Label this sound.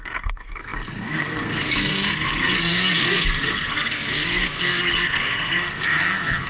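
dirt bike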